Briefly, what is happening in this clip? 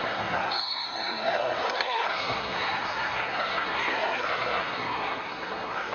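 Live basketball game in a large gymnasium: a ball bouncing on the hardwood court amid the voices of players and spectators.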